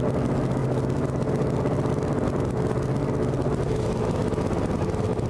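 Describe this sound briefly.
Steady engine and road noise heard inside a moving car, with a constant low hum.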